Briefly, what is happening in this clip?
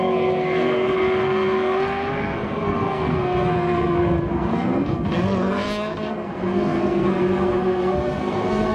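Drift car engines revving hard, pitch rising and falling over and over as the throttle is worked, with tyres squealing and skidding as the cars slide sideways and spin.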